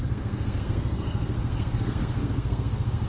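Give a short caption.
Motorcycle engine running at low speed in slow, crowded street traffic, a steady low hum, with other cars and scooters close around.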